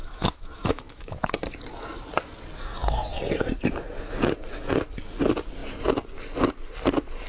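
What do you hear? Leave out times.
Close-miked crunching and chewing of ice: a dense, irregular run of crisp crunches as hard ice is bitten and chewed, going on throughout.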